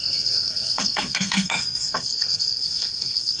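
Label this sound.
bamboo knocking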